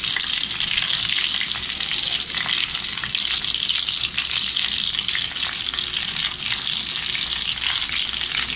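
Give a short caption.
Chicken pieces frying in hot oil in a metal pan.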